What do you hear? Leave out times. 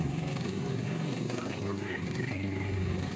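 The inboard engine of a motorized outrigger boat (bangka) running steadily, an even engine drone with no change in speed.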